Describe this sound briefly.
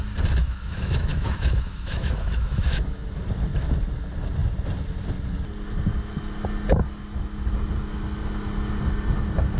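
A 40 hp outboard motor running steadily at speed, driving a small boat through choppy water, with hull spray and water rushing past and wind buffeting the microphone.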